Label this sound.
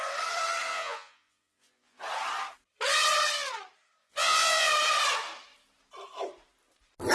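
dog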